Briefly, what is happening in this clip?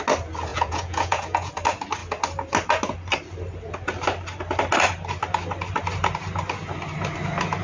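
Irregular small clicks and taps of hands working on a plastic set-top box case, closing its cover and fitting the cover screws.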